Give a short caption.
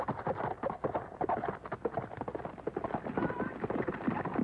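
A horse's hoofbeats: a rapid, irregular clatter of hooves on a rocky trail.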